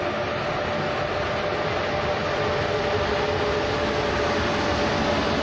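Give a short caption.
ČD class 371 dual-system electric locomotive passing slowly at close range at the head of a passenger train, with a steady whine over the rumble of its wheels. The noise grows as the locomotive draws level and the coaches follow.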